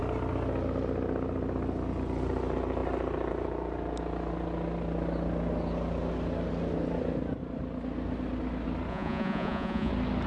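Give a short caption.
Bell 429 twin-turbine helicopter on approach to land, getting closer, its turbine whine and rotor noise loud and steady with a held hum.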